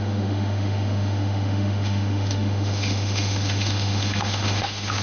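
Hot oil in a frying pan sizzling as a whole fish is lowered into it, the hiss growing much louder from about three seconds in. A steady low hum runs underneath.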